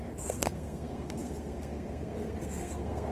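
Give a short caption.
Close handling noise: a few sharp clicks and some rubbing or scratching over a steady low hum.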